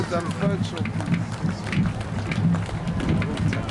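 Footsteps of a column of infantry marching past over grass, with people talking close by.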